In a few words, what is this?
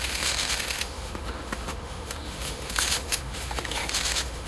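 camera shutter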